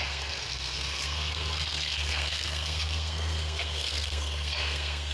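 Water sloshing and floating plants rustling as a long-handled dip net is worked through a weedy pond edge, with small irregular clicks and splashes over a steady low hum.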